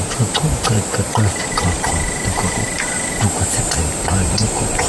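Irregular thuds and ticking scrapes of a man digging by hand into a burrow in sandy soil, over a steady high insect drone.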